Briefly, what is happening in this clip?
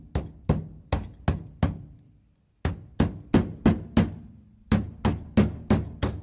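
A claw hammer tapping the two halves of a screen-door pet door frame together, setting the frame onto the screen.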